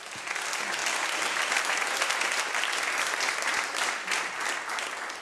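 Audience applauding. The clapping builds over the first second or so, holds steady, and dies away near the end.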